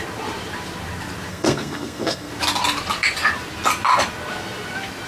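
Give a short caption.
Nesting-doll halves clicking and knocking as they are pulled apart and set down on a cardboard box.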